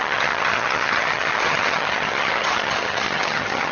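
Audience applauding, many people clapping together, slowly dying down towards the end.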